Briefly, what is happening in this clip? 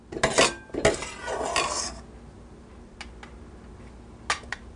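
Metal clinks and knocks of a stainless steel potato ricer and a spoon against a stainless steel mixing bowl as boiled potatoes are scooped and riced.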